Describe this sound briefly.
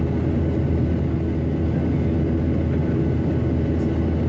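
Steady low engine drone with an unchanging hum.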